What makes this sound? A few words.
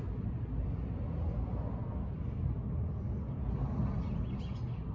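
cat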